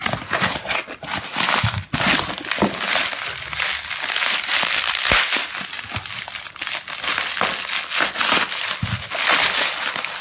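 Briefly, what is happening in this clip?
Plastic parcel packaging and bubble wrap crinkling and tearing as they are handled and opened. The crinkling is irregular and comes in two long stretches.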